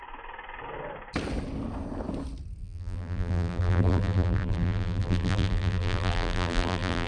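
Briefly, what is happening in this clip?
Mountain bike rattling and clattering over a rough, rocky trail, with wind buffeting the microphone.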